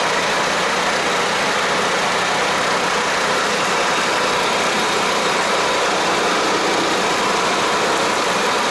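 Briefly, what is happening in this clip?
Engine of a ride-on pesticide sprayer running steadily under way, with the hiss of the spray running over it.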